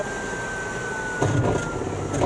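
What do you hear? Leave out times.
Windmilling propeller and electric motor of a Phoenix Air electric motorglider giving a whine that falls slowly in pitch as the aircraft slows.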